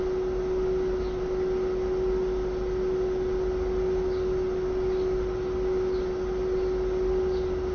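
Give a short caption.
A single steady pure tone, mid-pitched, held unchanged without fading, over a faint hiss.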